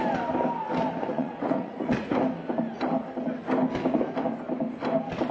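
Konyak log drum beaten by a group with wooden beaters: many hard wooden strikes, two or three a second and uneven, over steady low tones. Voices shout over the beating.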